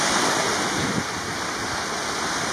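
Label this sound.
ocean waves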